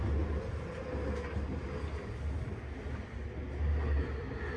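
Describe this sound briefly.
Tobu 50000-series electric train pulling away and gathering speed, heard from the driver's cab.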